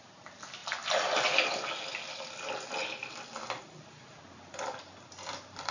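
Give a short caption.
Sugar tipped from a glass bowl onto figs in a stainless steel saucepan.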